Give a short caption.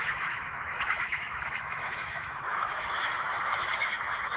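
Recording of a passing freight train played back through a small cell phone's speaker: a steady, harsh noise with almost no bass.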